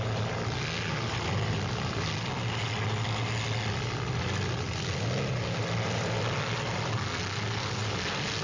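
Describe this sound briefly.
Several demolition-derby compact cars' engines running at once, a loud steady drone whose pitch rises and falls as they rev and push through the mud, with an occasional knock of metal on metal.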